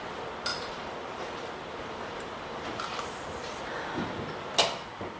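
A few light clicks and clinks of kitchenware over quiet room tone, the loudest about four and a half seconds in. The sound cuts off just before the end.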